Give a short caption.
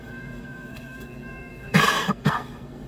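Norfolk Southern diesel locomotive approaching with a low steady rumble.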